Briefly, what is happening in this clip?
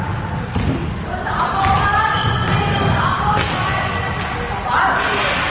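Basketball game in a large sports hall: a basketball bouncing on the hardwood court under indistinct shouts and calls from players and onlookers, all echoing off the hall.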